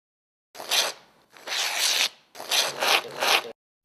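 Whipped-cream dispenser spurting cream in three hissing, sputtering bursts.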